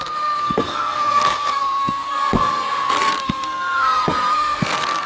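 T-Sky Phoenix Return 500-gram firework cake firing shot after shot: each shell climbs with a long, steady screaming whistle, and the whistles overlap without a break. Sharp bangs from the shots come about every second, with crackling hiss between them.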